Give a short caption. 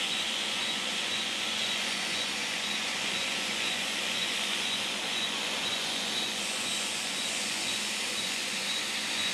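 Laser hair-removal machine running during a facial treatment.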